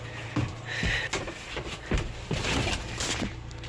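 A series of knocks and clunks as a person climbs into a tractor cab and handles its controls, with a steady low hum underneath.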